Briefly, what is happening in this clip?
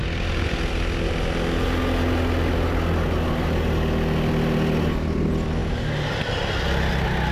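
Racing kart engine heard from on board while lapping, its revs rising and falling again and again as the kart brakes into corners and accelerates out of them.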